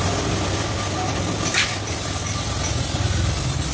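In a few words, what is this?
spray gun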